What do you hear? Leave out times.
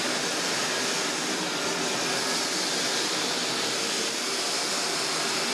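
Hardwood floor edging sander running steadily, its spinning disc grinding the old finish off the boards along the baseboard, a loud even motor and sanding noise.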